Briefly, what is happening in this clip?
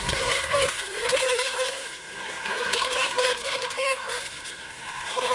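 The motor of an ECO Expert 2008 RC speedboat whines at high pitch as the boat runs across the water. Its pitch and loudness rise and fall with the throttle and turns.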